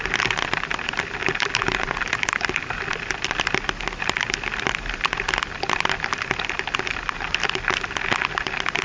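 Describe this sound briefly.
Raindrops hitting a helmet-mounted camera's housing: dense, irregular ticks and taps, with a faint steady hum underneath.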